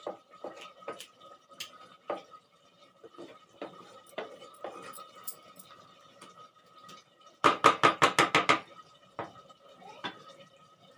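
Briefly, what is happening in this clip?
Thick tomato chutney simmering in a pan, with scattered pops and the clinks of a spoon against the pan over a faint steady tone.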